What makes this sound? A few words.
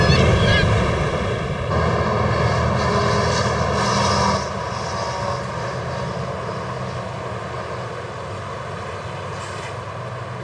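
ocean surf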